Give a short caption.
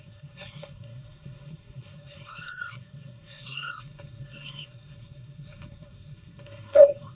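Young kittens mewing: a few faint short mews.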